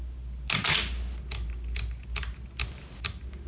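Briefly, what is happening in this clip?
Canon EOS 3 35mm SLR.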